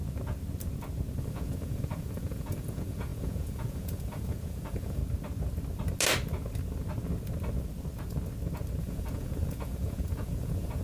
This recording features the sound of an open peat fire burning in a traditional croft house, at The Croft House Museum. Thanks to Laurie from the Shetland Museum and Archives for building the peat fire for me, and for explaining the importance of the open peat fire as a sound in historic Shetland domestic soundscapes. Recorded with Naiant X-X microphones suspended near the fire.